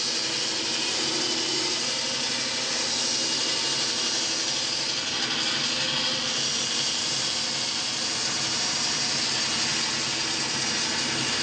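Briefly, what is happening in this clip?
Band saw running steadily, its blade cutting lengthwise through a yellow cedar plank to rough out canoe paddle blanks.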